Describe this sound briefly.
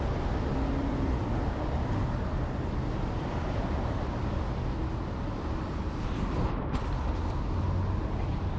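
Steady rush of road and traffic noise from a bicycle riding on wet city streets.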